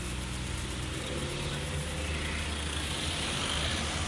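Taxi's engine and road noise heard from inside the cabin as the car drives, a steady low hum that rises slightly in pitch about a second in.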